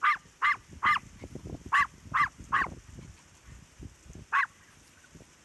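A small Maltese dog barking in short, high-pitched yaps: a quick run of four, then three more, then a single bark about four seconds in.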